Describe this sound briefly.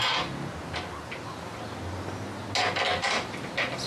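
Metal clinks and clanks from hand-working the steel fittings and bolts where the long-tail mud motor's shaft tube joins the engine.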